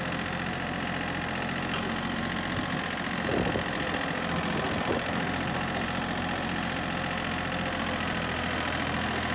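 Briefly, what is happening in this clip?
Vehicle engine running steadily at low speed, heard from on board.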